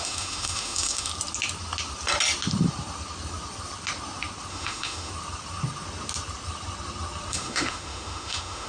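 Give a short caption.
Tempering of chana dal, moong dal, cumin and mustard seeds frying in hot oil in a pan.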